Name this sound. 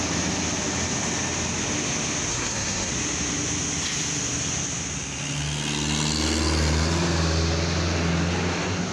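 truck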